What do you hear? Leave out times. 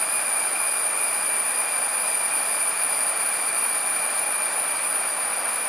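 Forest insects drone with a steady high whine over a constant hiss.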